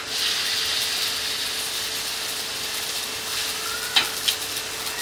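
Qatayef batter cooking on a hot griddle: a faint, steady sizzle as the rounds set and their bubble holes open. There is a steady hum underneath, and two light clicks come about four seconds in.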